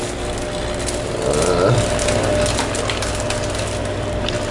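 Loose grow-bed pebbles clicking and rattling as bok choy roots are pulled and picked free of them, a few scattered clicks at a time, over a steady low hum.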